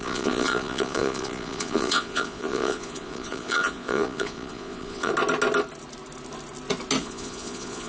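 Steel ladle stirring thick gravy in an aluminium pressure cooker, with irregular clinks and knocks of metal on metal against the pot, over a steady low hum.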